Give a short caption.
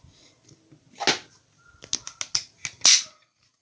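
Kitchen things being handled on a countertop: scattered sharp clicks and knocks.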